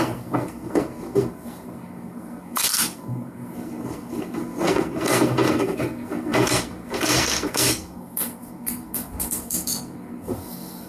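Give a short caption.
Irregular plastic and metal clicks and knocks as a CNY portable embroidery machine's plastic housing is handled and worked on with a screwdriver, with several louder knocks spread through.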